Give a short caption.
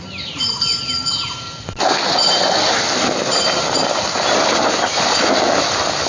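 Birds calling with repeated high whistles that fall in pitch.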